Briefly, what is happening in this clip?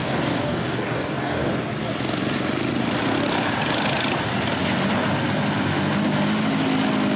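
4x4 ATV engines revving hard as quads are driven through a mud bog pit, their pitch rising and falling with the throttle.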